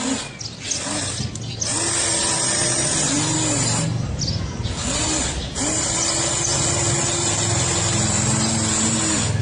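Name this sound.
RC excavator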